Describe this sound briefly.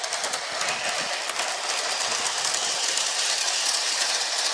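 Bachmann Big Hauler 4-6-0 G-scale model locomotive and its train running on garden railway track: a steady rolling rattle of wheels and gearing on the rails.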